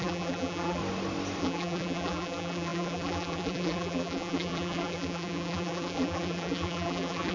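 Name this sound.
hum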